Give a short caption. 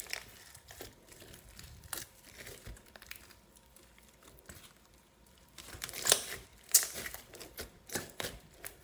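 Clear slime with mixed-in soft clay and foam beads being squeezed and kneaded by hand, giving a run of irregular crackles and sticky pops.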